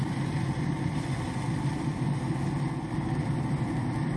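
Steady low rumble from a Traeger wood-pellet grill running at 300 degrees with its lid open: the fan-fed pellet fire, heard close up.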